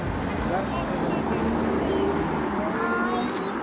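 Steady city-street traffic noise with indistinct voices, a small child's high voice among them near the end.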